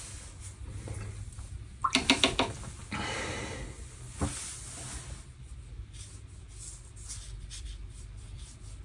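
Watercolor brush stroking and rubbing across paper, faint, with a quick run of about six light taps a little over one and a half seconds in, followed by a short scrape.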